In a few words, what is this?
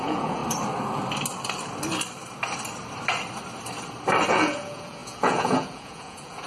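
scooter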